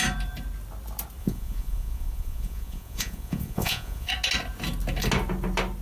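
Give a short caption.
Metal clicks and knocks of a torque wrench and socket being fitted to and tightened on the cylinder head nuts of a Citroën 2CV flat-twin engine.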